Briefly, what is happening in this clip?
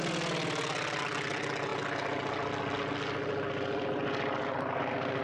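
North American T-28 Trojan's radial engine and propeller on a close display pass.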